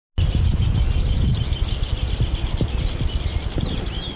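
After a brief silence, several birds chirp and whistle over a steady low rumble on the microphone, with one sharp click near the end.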